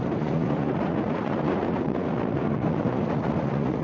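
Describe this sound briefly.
Steady wind rushing over the microphone of a camera carried on a moving motorcycle, with a few louder, hissier gusts.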